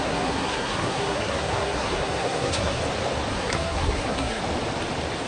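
Shallow river water rushing over rocks in a steady, even rush, with a couple of faint clicks about two and a half and three and a half seconds in.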